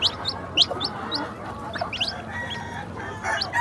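Young game-fowl chicks peeping: short, high cheeps that rise quickly in pitch, several birds calling a few times each second.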